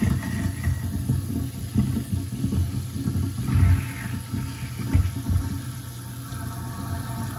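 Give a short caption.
InSinkErator garbage disposal running with water flowing into it: a steady motor hum under irregular rattling and knocking as food is ground up.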